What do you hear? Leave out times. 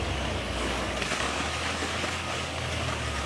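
Doosan wheel loader's diesel engine running steadily as the machine moves with a raised bucket.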